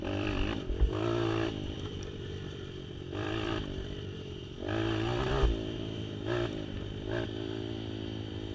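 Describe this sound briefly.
Off-road motorcycle engine revving up and falling back over and over while riding a rough trail, with scattered knocks and clatter over the bumps.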